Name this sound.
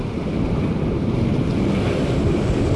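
waves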